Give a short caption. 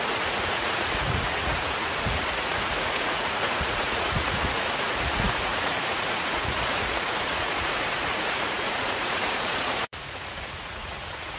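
Heavy rain pattering on a gazebo canopy.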